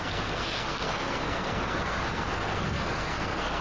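Steady low hiss of outdoor ambience, with no distinct event standing out.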